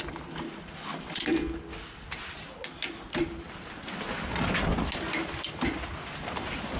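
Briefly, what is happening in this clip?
Ratchet wrench clicking in short, irregular runs as bolts are tightened on a brass power-sprayer pump head, with a few metal clinks.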